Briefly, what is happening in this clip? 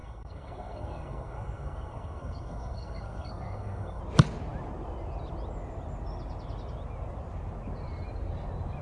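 Golf club striking a ball off a tee mat.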